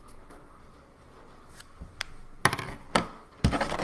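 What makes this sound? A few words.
marker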